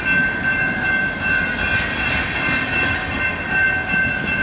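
Cars of an empty coal train rolling past: a rumble of wheels on rail with a steady high-pitched squeal over it.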